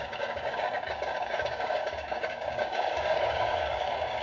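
A steady, rattling mechanical drone, growing slightly louder.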